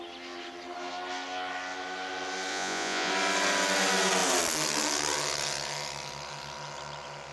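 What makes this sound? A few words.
model airplane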